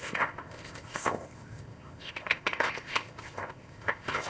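Pages of an oversized hardcover comic book being turned by hand: a few short papery rustles and flicks, busiest about two to three seconds in.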